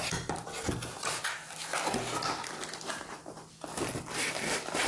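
Cardboard packaging insert being handled and opened, with rustling and crinkling of plastic wrapping, in an irregular run of scrapes and taps; the loudest rustle comes near the end.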